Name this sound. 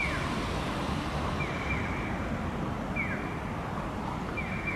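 crossing signal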